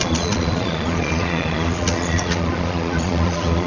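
Outdoor background noise: a steady low rumble with a few faint bird chirps and a handful of sharp clicks, two of them near the start and a cluster about two seconds in.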